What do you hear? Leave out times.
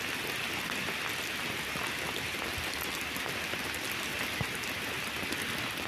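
Steady rain falling on rocky mountain ground, with a few sharp ticks standing out.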